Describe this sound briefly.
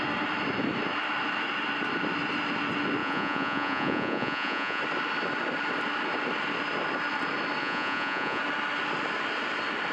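Boeing 747-400's four turbofan engines at taxi power.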